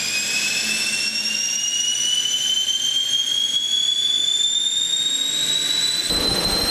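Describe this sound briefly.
Turbomachine TJ-1000 single-spool turbojet with a four-stage axial compressor, running loud.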